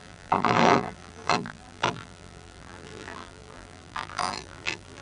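Metal hardware being handled and worked by hand on a wooden frame with a steel bracket and pin: a loud half-second clatter about half a second in, then a few sharp clicks and knocks.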